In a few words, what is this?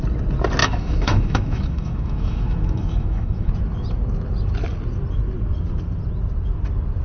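vending machine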